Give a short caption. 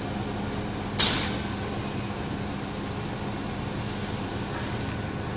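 Forklift engine running steadily as it carries steel beams up to a flatbed trailer.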